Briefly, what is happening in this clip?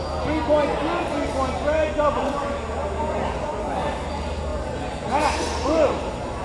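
People talking in an echoing gymnasium.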